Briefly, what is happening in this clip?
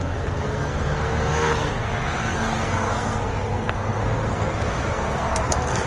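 Street traffic: a steady low rumble of road noise.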